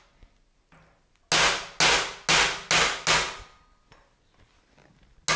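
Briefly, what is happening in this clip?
Steel hammer striking a small pin punch to drive a part out of a C-clamp held in a bench vise.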